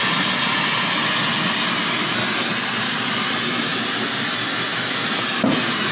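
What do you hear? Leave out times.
Glassworking bench torch flame hissing steadily.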